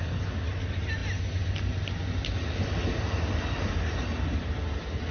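Amtrak Superliner double-deck passenger cars of a departing train rolling past: a steady low rumble of wheels on rail.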